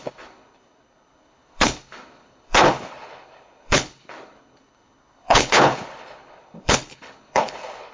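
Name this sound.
suppressed rifle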